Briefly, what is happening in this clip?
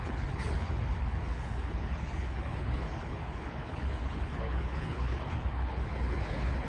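Roadside traffic noise.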